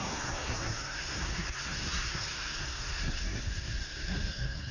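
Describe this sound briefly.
Avalanche snow rushing and buffeting around a helmet-mounted camera as the skier is carried downslope.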